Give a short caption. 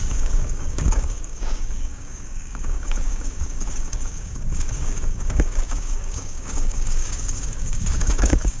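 Mountain bike ridden down a rough dirt singletrack: the bike rattles and clatters in quick, irregular knocks as the tyres run over roots, stones and leaves, over a steady rumble of wind on the camera's microphone.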